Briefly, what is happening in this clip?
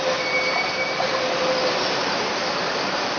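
Manchester Metrolink T-68 light-rail tram running through the stop on grooved street track.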